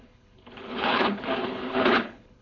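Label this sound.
adding machine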